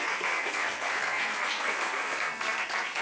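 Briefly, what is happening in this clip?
Audience applauding.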